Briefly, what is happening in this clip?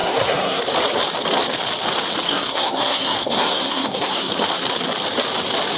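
Jet ski underway, its engine and the rush of water around the hull making a steady, even noise.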